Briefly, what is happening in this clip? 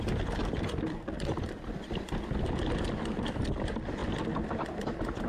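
YT Decoy mountain bike rattling down a rocky trail: tyres rolling and crunching over rocks and roots, with many quick knocks and clatters from the chain and frame.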